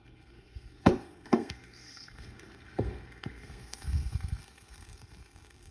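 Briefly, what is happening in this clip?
Metal baking sheet clanking against the oven rack and stovetop as a pie is pulled from the oven. There are several sharp knocks.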